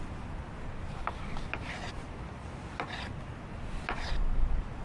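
Kitchen knife slicing through large fresh mushrooms and knocking on a wooden cutting board: five separate chops at an uneven pace.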